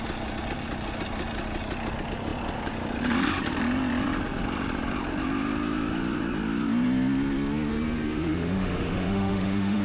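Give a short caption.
Two-stroke enduro motorcycle engine running under way.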